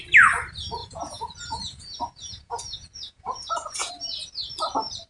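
Chickens clucking in short, scattered notes. A loud call falls in pitch about a third of a second in, and quick high chirps run throughout.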